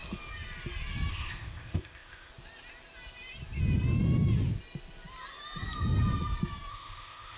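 Distant high-pitched voices of softball players and spectators calling out and chanting, several at once, over rumbles of wind on the microphone; the loudest wind rumble comes about three and a half seconds in, with a few faint clicks here and there.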